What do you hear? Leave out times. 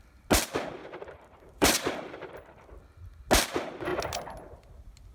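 AR-15 rifle fired semi-automatically.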